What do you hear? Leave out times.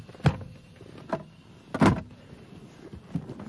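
Piper Warrior's four-cylinder piston engine running steadily at idle.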